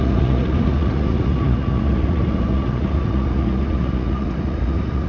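Aircraft engine noise: a loud, steady rumble with a thin, steady whine held above it.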